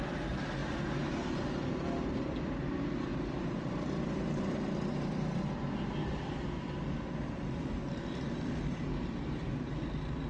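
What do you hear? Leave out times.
Steady road noise of a car driving, a low tyre and engine rumble with surrounding traffic.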